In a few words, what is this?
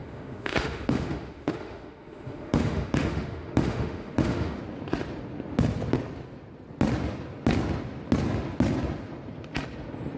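fireworks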